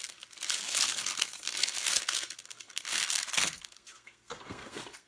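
Clear plastic packaging bag crinkling as it is handled, then a thump and rustling as a hand reaches into a cardboard box, quieter near the end.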